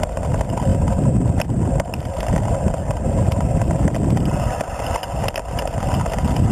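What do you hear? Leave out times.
Mountain bike rolling fast down a rocky dirt singletrack, heard from a camera mounted on the bike: knobby tyre noise, a constant rattle from the bike over stones, and a heavy low rumble.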